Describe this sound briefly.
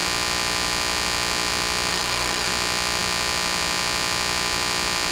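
Steady electrical hum with hiss, unchanging throughout, with no other sound: the empty soundtrack of a silent home-movie film transfer.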